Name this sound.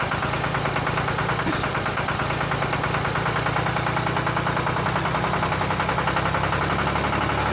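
tractor engine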